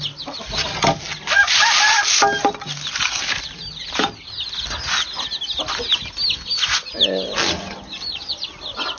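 Chickens clucking, with many short high chirps through the middle and lower clucks near the end. Under them are the rustle and a few knocks of a felt sheet being handled and tucked down.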